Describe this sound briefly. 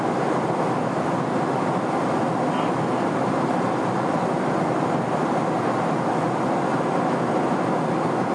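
Steady rushing cabin noise of a Boeing 767-400ER in cruise, from its engines and the airflow over the fuselage, heard from a passenger seat.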